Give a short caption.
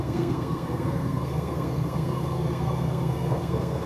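Single-blade high-speed paper straw making machine running steadily.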